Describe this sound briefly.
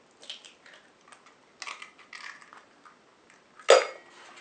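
Eggs being cracked against a stoneware mixing bowl and dropped into the flour mix.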